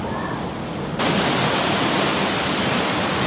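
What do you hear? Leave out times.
Storm wind rushing through trees, a loud, steady noise without pitch.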